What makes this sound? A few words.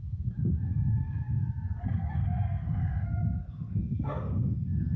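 rooster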